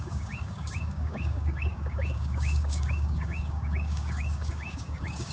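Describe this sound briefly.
Chickens foraging in dry grass.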